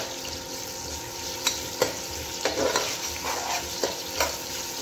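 Onions frying in oil in a cooking pot, a steady sizzle while a spoon stirs them, knocking and scraping against the pot several times.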